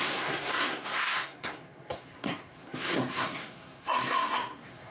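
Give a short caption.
A refrigerator being shoved in a series of short pushes, scraping and rubbing as it slides over hardboard and craft paper laid on a tile floor.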